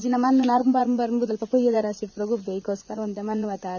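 A woman talking, steady continuous speech; only speech.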